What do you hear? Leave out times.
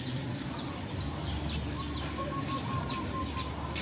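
Small birds chirping continuously, many quick downward-sliding chirps overlapping.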